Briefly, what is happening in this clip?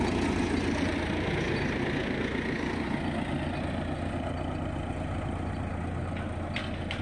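Diesel engine of a three-wheel static road roller running steadily as the machine rolls and compacts a bare earth road bed.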